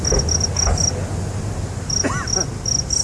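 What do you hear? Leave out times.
Distant fireworks shells bursting: several sharp bangs.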